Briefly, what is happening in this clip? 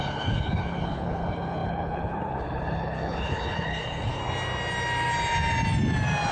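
Radio-controlled model jet in flight, its engine giving a steady high whine made of several tones. It makes three fly-bys: at each one the whine swells and its pitch drops, with a low whoosh as it passes.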